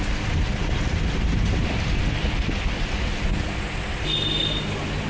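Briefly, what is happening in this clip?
Steady bubbling and splashing of aquarium aeration, with a low rumble underneath.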